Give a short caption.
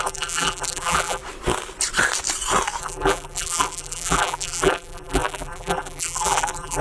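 Close-miked crunching of packed crushed ice being bitten and chewed.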